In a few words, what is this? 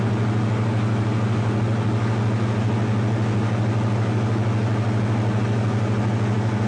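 aircraft engine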